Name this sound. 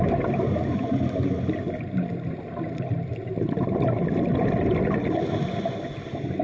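scuba bubbles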